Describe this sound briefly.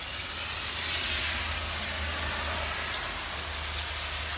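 Steady rain hiss that swells and fades several times.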